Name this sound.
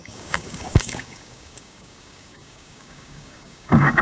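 kayak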